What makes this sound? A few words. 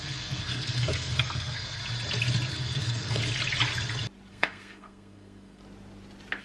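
tap water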